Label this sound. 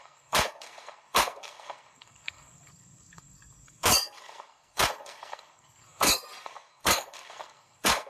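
pistol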